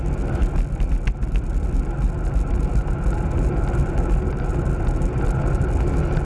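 Steady wind buffeting on the microphone, mixed with tyre noise on asphalt, from a camera on a road bike riding along.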